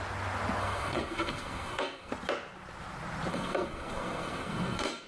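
Hard plastic motorcycle pannier knocking and scraping against its mounting rack as it is slid in and seated, five sharp knocks with the loudest clunk near the end as it goes into place.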